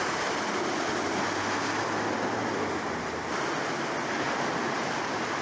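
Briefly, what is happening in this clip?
Sea waves washing, mixed with wind buffeting the microphone.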